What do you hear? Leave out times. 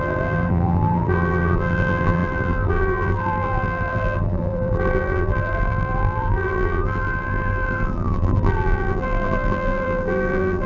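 Fire engine siren wailing.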